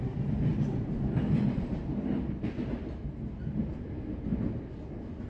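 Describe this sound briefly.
Melbourne Metro electric suburban train running between stations, heard from inside the carriage.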